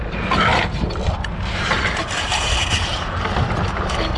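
Scraping and clunking as a telescoping wooden mast crutch is raised under a sailboat mast and its pole shifted for re-pinning, loudest just under a second in, with wind rumble on the microphone.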